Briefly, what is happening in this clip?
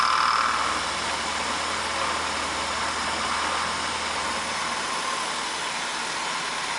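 End mill side-cutting a slender drill-rod part on a DoAll vertical milling machine, over a steady hiss of coolant spray. A high-pitched squeal comes and goes in several stretches, the sign of the thin part flexing and chattering under the cut.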